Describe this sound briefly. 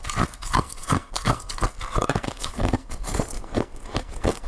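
Crushed ice being chewed close to a clip-on lapel microphone.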